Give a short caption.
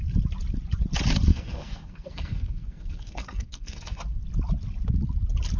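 Sea water splashing and sloshing against a small fishing boat, in irregular splashes over a steady low rumble.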